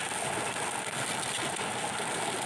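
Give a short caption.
Eggs, tomatoes and chillies sizzling on a flat stone heated over a small wood fire, a steady hiss, with the fire crackling and giving a few sharp pops.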